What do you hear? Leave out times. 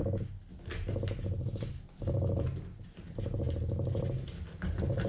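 Packing tape being pulled off a cardboard shipping box in about five short pulls, each a crackling, rapid stick-and-release rip.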